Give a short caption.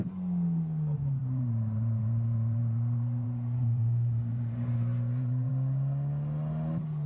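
Turbocharged Volvo 740 engine heard from inside the cabin while driving. The revs climb and fall back several times.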